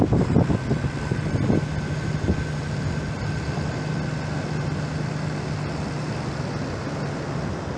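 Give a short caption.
Tractor engine running steadily as it tows a boat out of the surf and up the beach.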